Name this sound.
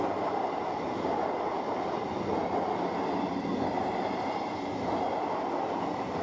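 train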